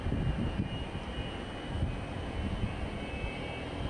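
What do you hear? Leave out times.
McDonnell Douglas MD-83's rear-mounted Pratt & Whitney JT8D turbofans running, a steady jet whine over a low rumble.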